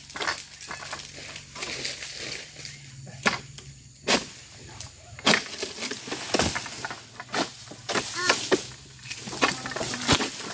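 Long-handled pole sickle cutting oil palm fronds: a run of irregular sharp cracks and snaps as the blade pulls through the frond stalks, with rustling of the palm leaves.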